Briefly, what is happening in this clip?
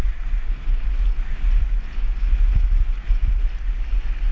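Wind buffeting the microphone of a camera on a mountain bike riding fast down a rough dirt and gravel track, with steady tyre noise and a few knocks from the bike going over bumps.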